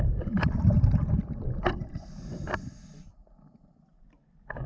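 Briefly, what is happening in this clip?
Scuba diver breathing through a regulator, heard underwater.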